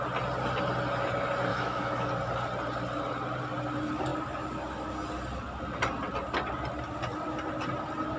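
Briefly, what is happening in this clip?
Caterpillar hydraulic excavator's diesel engine running steadily under working load as the arm swings from the dump truck back to the trench.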